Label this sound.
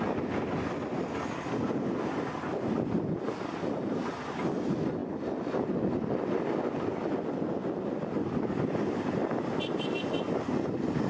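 excavator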